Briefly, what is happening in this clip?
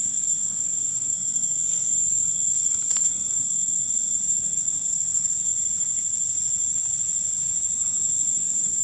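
A steady, high-pitched chorus of insects trilling without a break.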